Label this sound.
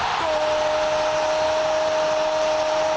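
commentator voice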